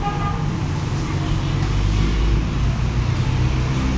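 Low rumble of passing road traffic that builds up through the middle, with a few short high tones near the start.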